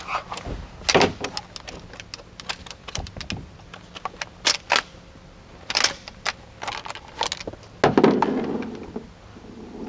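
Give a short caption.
Irregular sharp clicks, clanks and knocks of gear being moved about in a metal jon boat, a few of them loud.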